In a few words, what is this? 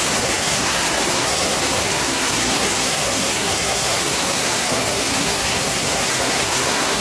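river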